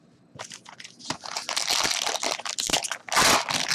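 A foil trading-card pack (2014 Topps Valor football) crinkling in the hands and being torn open, the loudest rip coming about three and a half seconds in.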